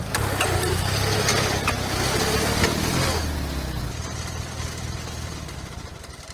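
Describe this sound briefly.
MTD riding lawn tractor's engine revving up and down again and again under load as the tractor is driven against a tree stump.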